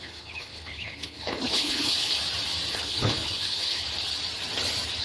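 Marinated beef tipped into a pot of hot oil and fried spices, starting to sizzle about a second in and sizzling steadily while it is stirred, with one sharp clank a couple of seconds later.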